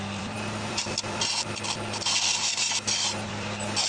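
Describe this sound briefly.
Wood lathe running with a steady hum while a spinning segmented utile bowl is worked with abrasive paper and turning tools.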